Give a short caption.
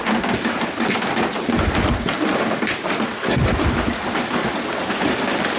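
Steady rain falling, a dense patter of drops hitting hard surfaces.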